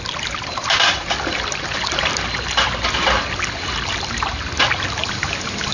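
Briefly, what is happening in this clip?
Stainless steel bowls and pots being handled and washed.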